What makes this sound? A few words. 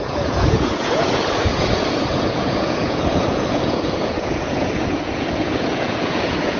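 ocean waves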